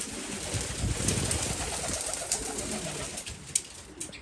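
Domestic pigeons cooing, a low wavering sound that is strongest a second or two in, with a few faint high ticks.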